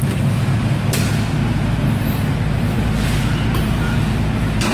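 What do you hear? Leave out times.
Steady low rumble of a vehicle engine running.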